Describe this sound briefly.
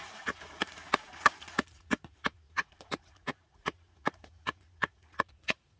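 A hoe chopping into dry earth.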